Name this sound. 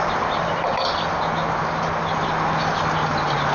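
pipe fittings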